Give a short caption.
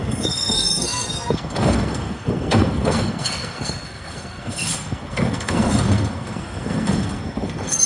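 Mack LR garbage truck with a Curotto-Can cart tipper at work: the diesel engine runs and pulls between stops.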